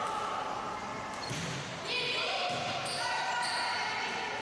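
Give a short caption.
Volleyball being played in a gym: the ball is hit and bounces repeatedly amid players' shouts and calls, echoing in the large hall.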